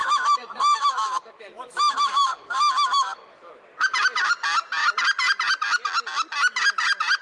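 Hand-held goose call blown in fast runs of short honks that break in pitch, about four a second. The runs stop briefly twice and pause for about half a second near the middle, then one long unbroken run follows.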